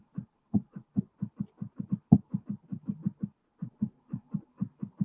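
Computer mouse scroll wheel clicking as a page is scrolled: a quick, slightly uneven run of faint ticks, about four or five a second.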